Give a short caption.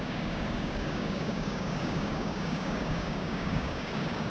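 Ocean surf washing onto a sandy beach in a steady hiss, with wind rumbling on the microphone.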